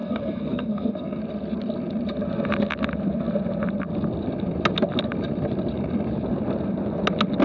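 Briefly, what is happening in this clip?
Cyclocross bike rolling at race speed over gravel and grass: a steady rumble of tyres and wind on an action camera's microphone, with frequent sharp clicks and rattles from the bike.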